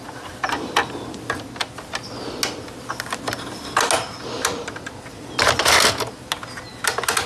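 Scattered light plastic clicks and taps from a circular knitting machine being handled while it is cast on, as yarn is worked through its yarn guide and needles, with a short rustle about five and a half seconds in.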